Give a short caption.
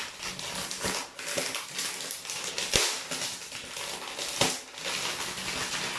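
Card packets and their wrapping being handled: continuous crinkling and rustling of plastic packaging.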